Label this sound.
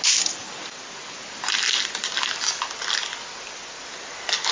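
snapper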